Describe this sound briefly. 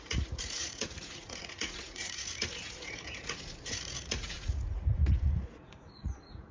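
Restored 1940 brass stirrup pump worked by hand, sending a hissing jet of water from its hose, with repeated sharp knocks from the pumping.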